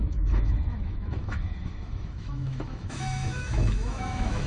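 Enoshima Electric Railway (Enoden) train running, heard from inside the car: a steady low rumble of wheels on the track with scattered clicks and knocks. About two and a half seconds in, a brighter hiss with a few short high tones joins it.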